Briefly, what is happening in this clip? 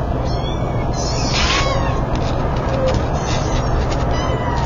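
Young kittens mewing.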